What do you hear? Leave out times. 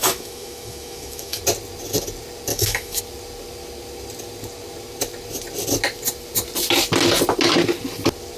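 Fret saw cutting through a beech block in rapid short strokes, its blade threaded through a drilled hole to saw out the plane's mortise.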